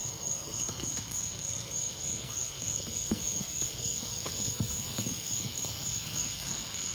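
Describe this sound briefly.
Insects chirping in a steady, high, evenly pulsing chorus.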